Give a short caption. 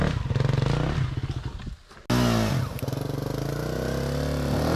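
Dirt bike engine running and revving up and down in pitch.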